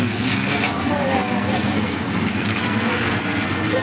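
Several open-wheel dirt-track race car engines running together in a steady drone, with voices over it.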